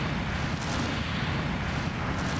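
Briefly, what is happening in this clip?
Rock-blasting charges detonating in a rapid series along a canal bank, heard as a loud, steady low rumble with scattered cracks.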